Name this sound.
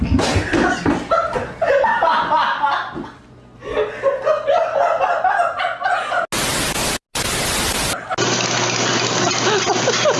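laughter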